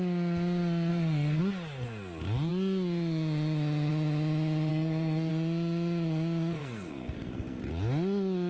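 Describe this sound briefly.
Two-stroke chainsaw cutting into the base of a large tree trunk. The engine holds a steady high pitch at full throttle under load, falling back and revving up again several times between stretches of cutting.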